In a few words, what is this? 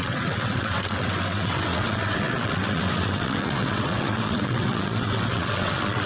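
road traffic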